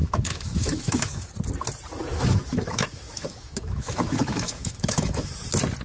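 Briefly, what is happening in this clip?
A blade scraping barnacles off a sea turtle's shell, giving irregular sharp scratches and clicks over low handling noise.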